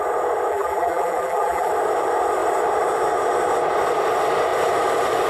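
Freight train of car-transporter wagons hauled by a DB class 140 electric locomotive approaching, its rolling noise on the rails growing steadily louder.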